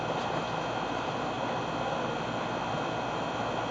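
A steady, even rushing noise with a single sharp click near the end.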